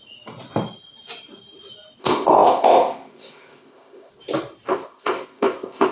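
A barber's open hand slapping a customer's back through his T-shirt during a back massage: two loud slaps, then a quicker, even run of lighter slaps at about two and a half a second.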